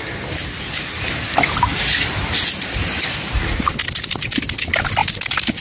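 Kitchen knife slicing peeled cassava roots over a metal basin of water: a scatter of short sharp cuts and clicks with small splashes and drips as the slices drop into the water. The cuts come thick and fast from about three and a half seconds in.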